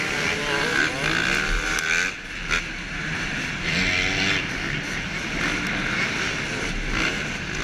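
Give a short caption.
Dirt bike engine revving up and down through a motocross race, heard from a camera mounted on the bike, with other racing bikes' engines close by.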